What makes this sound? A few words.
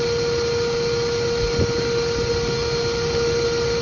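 vacuum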